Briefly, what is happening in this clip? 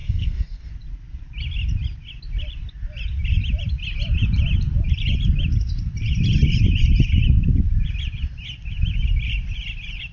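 Several rufous-crowned bee-eaters calling together.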